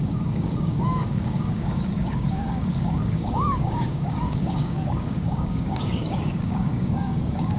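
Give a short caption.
Animal calls.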